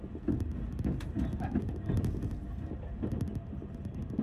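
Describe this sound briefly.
Running noise of an electric train heard from inside the passenger car: a steady low rumble with frequent knocks of the wheels over rail joints.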